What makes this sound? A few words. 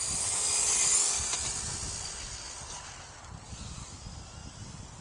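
RC car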